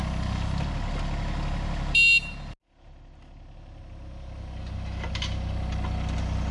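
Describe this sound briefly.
Yanmar mini excavator's diesel engine running steadily while the machine holds a heavy grapple bucket raised, with a few sharp clanks.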